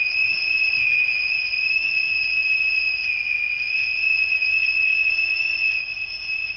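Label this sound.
factory whistle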